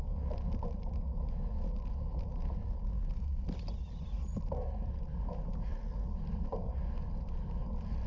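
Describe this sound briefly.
Bicycle ridden fast over rough ground: a loud, steady low rumble of wind and tyres on the microphone, with scattered rattles and knocks from the bike.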